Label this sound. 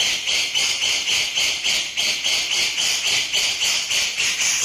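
bulbul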